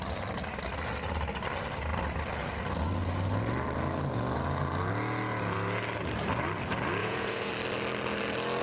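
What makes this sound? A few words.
boat engine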